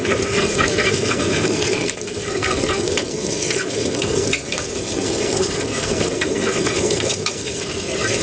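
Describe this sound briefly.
Metal ladle stirring and scraping shredded cabbage and egg in hot oil in a black wok: steady sizzling with many quick scrapes and taps of the ladle on the pan.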